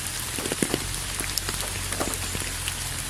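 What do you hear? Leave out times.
Steady rain falling.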